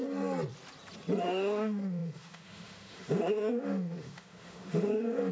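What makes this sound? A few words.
lion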